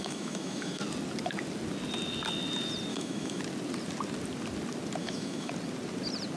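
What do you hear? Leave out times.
Thin lake ice crackling faintly at a thawing edge as it shifts in a light breeze: scattered sharp ticks and clicks.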